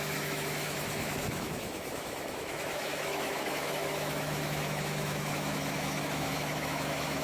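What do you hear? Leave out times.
Can-production line machinery running steadily.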